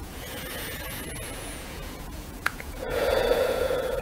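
A man breathing slowly during a counted meditation breath. After a few seconds of near silence and a faint click, a soft breath out through the mouth starts about three seconds in.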